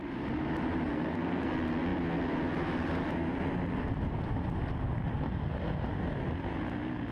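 Onboard sound of a Suzuki RM-Z450 single-cylinder four-stroke supercross bike running hard off the start, with the other bikes of the pack close around it; a loud, steady engine drone.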